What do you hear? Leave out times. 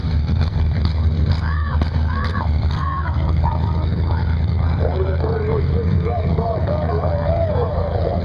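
Engines of battered compact demolition-derby cars running steadily.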